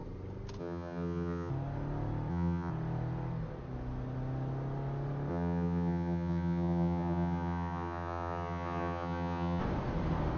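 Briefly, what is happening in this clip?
Cabin sound of a 2023 Chevrolet Colorado ZR2 with its 2.7-litre turbocharged four-cylinder engine.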